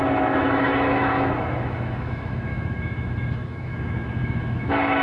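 Diesel locomotive's air horn sounding as the train approaches: one blast ending about one and a half seconds in, then after a short pause a second, louder blast starting near the end, over a low rumble.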